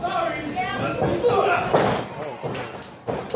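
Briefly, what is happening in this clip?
Wrestlers' bodies slamming onto the wrestling ring's canvas several times, thuds that shake the ring, mixed with spectators shouting and yelling.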